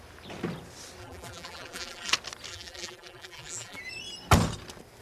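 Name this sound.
car door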